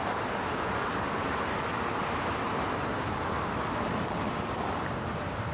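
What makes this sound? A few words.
road traffic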